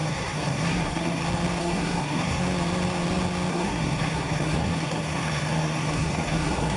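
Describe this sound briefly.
Quadcopter motors and propellers buzzing steadily, heard from the camera on the craft itself.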